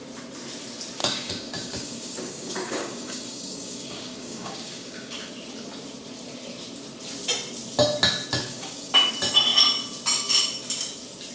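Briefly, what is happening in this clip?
Eggs being cracked and separated over a mixing bowl: scattered taps and knocks of shell on the bowl.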